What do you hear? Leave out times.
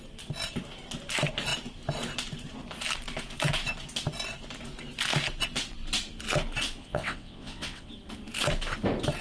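Cleaver chopping green chili peppers on a thick wooden chopping block.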